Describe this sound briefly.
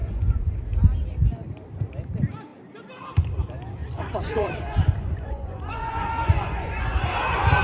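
Overlapping voices of players and spectators at a football match.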